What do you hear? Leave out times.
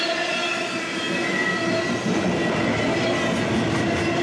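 Double-stack intermodal container cars rolling past at speed, their steel wheels clattering over the rail joints with a steady, wavering squeal from the wheels.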